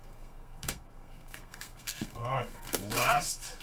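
Encased trading card in its hard plastic case handled with nitrile-gloved hands, with a sharp click about a second in. A man's voice is heard through the second half, louder than the handling.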